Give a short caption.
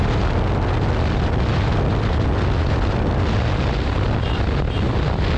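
Motorcycle engine running under way, its pitch rising and falling as the rider accelerates and eases off.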